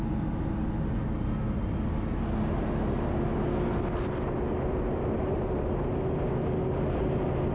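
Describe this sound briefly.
International ProStar semi-truck's diesel engine running steadily while driving, with road noise.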